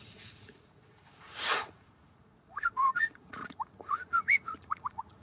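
A man imitating birdsong with his voice: a quick string of short whistled chirps, each gliding up or down in pitch, starting about two and a half seconds in. A short breathy hiss comes just before, about one and a half seconds in.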